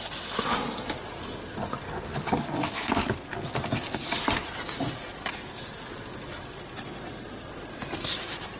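Glossy cardboard art cards being handled and shuffled by hand: faint rustling and sliding of card against card, with a couple of sharper clicks around the middle.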